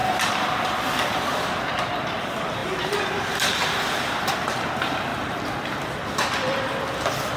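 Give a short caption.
Ice hockey arena during play: spectators' voices over a steady echoing hall noise, with a few sharp knocks of sticks and puck.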